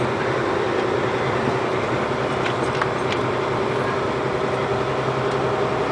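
Steady engine drone and tyre and road noise of a moving vehicle, heard from inside its cabin. The sound eases slightly near the end.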